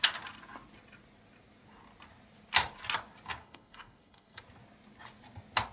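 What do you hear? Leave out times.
Scattered light clicks and taps of plastic as fingers work a display cable and its connector into the socket in the base of a Fujitsu Siemens Amilo Pro V3515 laptop, a handful at uneven intervals.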